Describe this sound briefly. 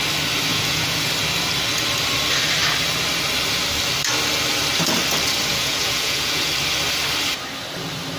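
Battered chicken pieces deep-frying in a large wok of hot oil: a steady, dense sizzle with a low rumble underneath.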